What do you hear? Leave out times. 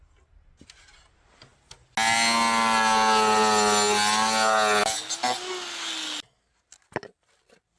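Abrasive rubbing and rasping on wood in short bursts.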